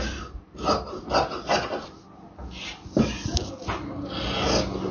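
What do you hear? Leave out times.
Scissors cutting through lining cloth on a table in runs of quick snips.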